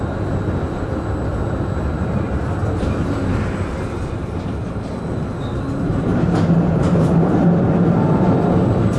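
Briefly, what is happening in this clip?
Tram running along the track: a steady rumble with clicking from the wheels over the rails.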